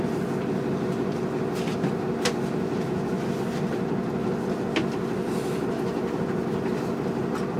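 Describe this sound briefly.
Cabin drone of a Nova Bus LFS city bus with its Cummins L9 diesel engine running steadily, heard from a passenger seat. A few short sharp clicks break in now and then.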